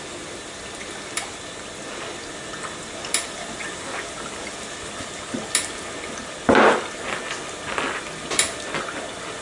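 Chicken wing frying in a pot of hot oil: a faint, steady sizzle with small crackles and pops. A single short thump about six and a half seconds in is the loudest sound.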